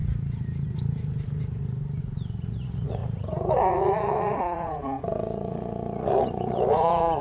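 A mating pair of lions snarling: a low growling rumble at first, then a long, wavering snarl about three and a half seconds in and another near the end, the lioness's open-mouthed growl that comes during copulation.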